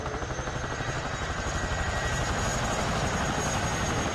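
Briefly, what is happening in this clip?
RAF Boeing Chinook HC Mk2/2A tandem-rotor helicopter flying close by.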